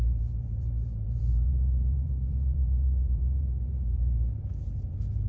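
2024 Ram Power Wagon's 6.4-litre HEMI V8 running at low revs with a deep, steady rumble, heard from inside the cab as the truck crawls slowly over a rocky, off-camber trail section.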